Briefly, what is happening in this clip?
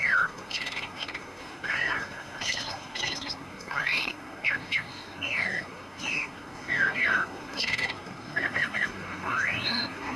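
Caged songbird singing: a long run of short, varied whistled phrases and chirps with quick rising and falling slurs, broken by brief pauses.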